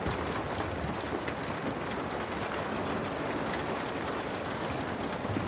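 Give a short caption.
Steady rain falling on window glass: an even hiss with scattered faint drop ticks.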